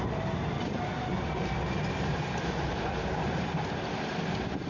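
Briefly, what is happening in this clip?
Street traffic noise as a light-rail tram rolls across an intersection.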